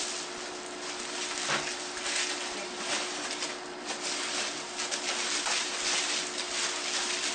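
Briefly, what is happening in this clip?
Clear plastic wrapping around a printer crinkling and rustling against a fabric tote bag as the printer is pulled out and handled.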